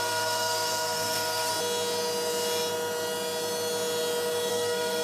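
Thickness planer running with its dust collection, a steady machine drone with several whining tones; about one and a half seconds in, a new, lower tone joins the mix.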